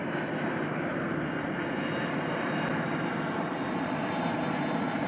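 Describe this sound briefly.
Boeing 767-300ER airliner's twin jet engines on final approach at low power, a steady rushing noise with a faint high whine that grows slowly louder as the plane comes nearer.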